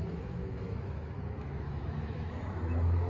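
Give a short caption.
City bus engine running as it pulls away, over steady street traffic.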